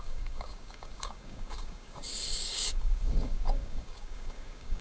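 Small metallic clicks and scrapes of an MSR canister burner being screwed onto its gas canister and its pot supports folded out, with a brief hiss about two seconds in.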